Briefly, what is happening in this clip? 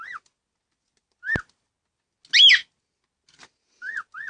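Cockatiels calling: short two-note whistles repeated several times.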